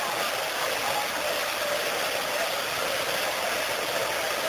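Large crowd's steady hubbub: many voices talking and calling at once, blended into a continuous wash of noise.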